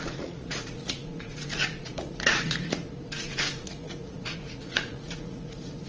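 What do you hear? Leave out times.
Playing cards drawn from a deck and laid down one at a time on a cloth: scattered soft slides and taps over a faint steady hum.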